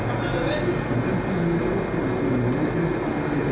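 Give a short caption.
Indistinct voices talking over a steady low hum in a large indoor tennis hall, with no ball strikes.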